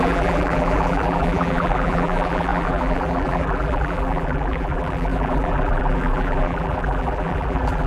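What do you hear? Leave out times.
Downtown street traffic: a steady wash of passing cars and engines.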